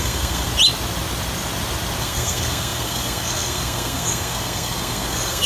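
Two sharp, brief songbird chips, about half a second in and near the end, with a few fainter high chips between them, over a faint steady low hum.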